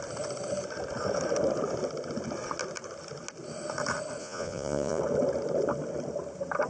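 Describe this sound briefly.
Scuba diver breathing underwater through a regulator: a short hissing inhale.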